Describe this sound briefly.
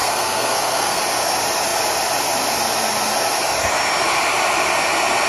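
Handheld hair dryer switched on and blowing steadily.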